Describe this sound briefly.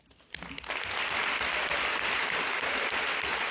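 Audience applauding, with a crowd of individual claps.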